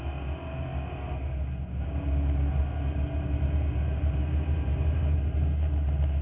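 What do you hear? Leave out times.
V8 race car engine heard from inside the cockpit, pulling hard on a straight under full throttle.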